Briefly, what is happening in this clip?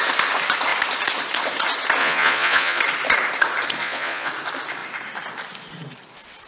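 Applause, with one person's hand claps close to the microphone standing out as sharp, evenly repeated claps over the others.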